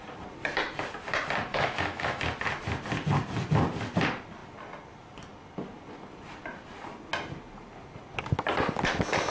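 Hands rolling fusilli dough around a thin iron rod on a wooden pastry board: rapid light taps and rubbing of the rod and hands against the wood. There are two runs, one from about half a second in to midway and another near the end, with a quieter stretch between them.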